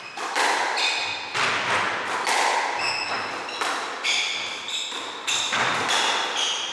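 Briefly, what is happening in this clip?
Squash rally.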